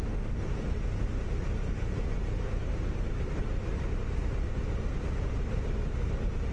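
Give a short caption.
Steady low engine rumble with rushing water and wind noise, heard from aboard a moving boat.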